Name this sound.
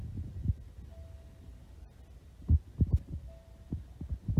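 handling noise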